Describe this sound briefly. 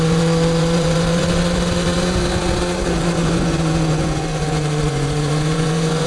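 BMW S1000R inline-four engine running at steady riding revs.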